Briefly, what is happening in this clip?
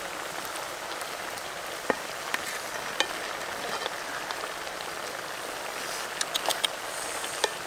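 Chicken curry with eggs and bamboo shoots simmering and sizzling in a pot, a steady hiss with occasional sharp clicks.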